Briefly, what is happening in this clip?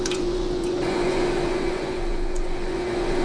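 Thick butternut squash purée sliding out of a blender jar into a steel pot and being stirred with a spoon: soft wet squishing, with a few faint clicks, over a steady hum.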